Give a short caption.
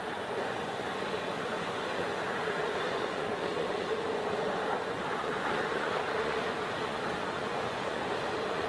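Passenger coaches of a steam-hauled excursion train rolling past on an up-grade curve: a steady rumble of wheels on rail with a steady hum running through it.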